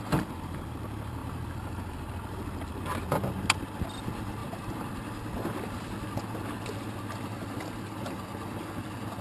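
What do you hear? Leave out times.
Boat outboard motor idling steadily, a constant low hum.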